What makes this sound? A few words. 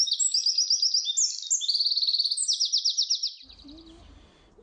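bird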